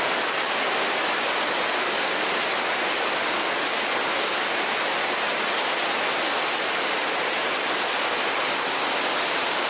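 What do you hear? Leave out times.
A steady, even hiss with no breaks, knocks or changes.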